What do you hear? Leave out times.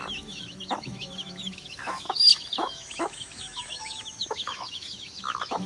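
Native chickens feeding.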